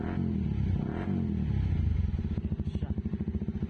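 Honda CBR150R single-cylinder engine running through an aftermarket Akrapovic muffler, revved up and back down twice in the first two seconds, then settling to a steady idle.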